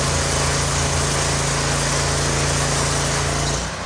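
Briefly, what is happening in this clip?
Truck-mounted hot-water pressure washer (180 °F water at 2600 PSI) running: a steady machine hum under a loud hiss of high-pressure spray jetting inside the enclosed trash-can washer.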